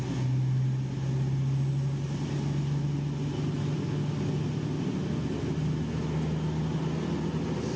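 East Midlands Railway Class 222 Meridian diesel train's underfloor engines running at the platform, a steady loud drone with a low hum.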